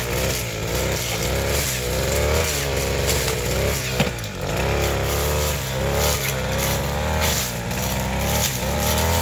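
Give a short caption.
Backpack brush cutter (grass trimmer) engine running while cutting.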